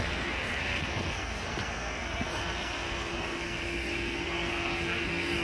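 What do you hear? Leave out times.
A distant engine drones steadily.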